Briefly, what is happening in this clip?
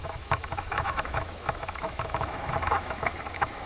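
Mountain bike descending a dirt trail at speed.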